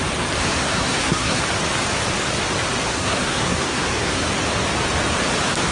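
Heavy rain pouring steadily onto a flooded pond and trees in gusty hurricane wind, an even hiss. A single short knock about half a second in.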